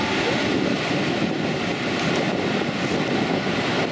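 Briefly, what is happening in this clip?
Steady rush of a mountain waterfall and its stream: an even, unbroken noise.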